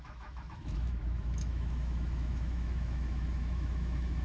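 Ford pickup truck engine started with the key: the starter cranks briefly, the engine catches about a second in and then runs steadily with a strong, low rumble, heard from inside the cab.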